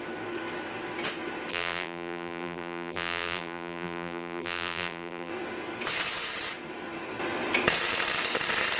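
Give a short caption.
Flux-core wire-feed welder laying tack welds on thin car-body sheet metal, slowly filling a hole burned through the panel.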